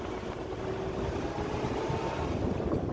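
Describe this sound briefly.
Wind buffeting the microphone over the low rumble of a safari vehicle driving on a dirt track, heard from under its open pop-up roof.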